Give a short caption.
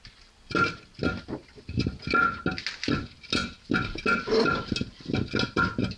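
Steel gas cylinder rocked and shaken by hand on concrete.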